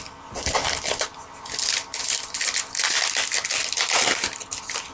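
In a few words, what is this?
card pack wrapper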